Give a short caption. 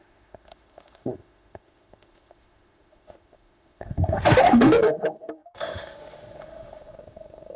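Underwater sounds: a metal detector's tone humming, with short rising glides, and scattered clicks of pebbles on the seabed.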